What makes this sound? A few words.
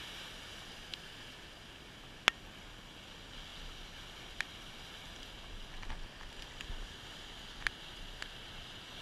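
surf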